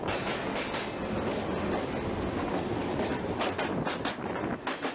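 Passenger train running along the track, its carriage wheels clacking over rail joints in quick clusters about half a second in and again over the last two seconds, above a steady rolling rumble.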